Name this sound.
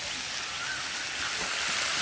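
frying food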